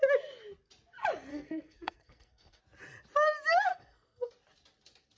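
Women laughing in several high-pitched bursts with pauses between, the last a short giggle near five seconds.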